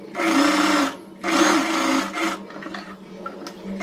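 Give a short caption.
Sewing machine stitching a blouse sleeve and its lining together along the seam.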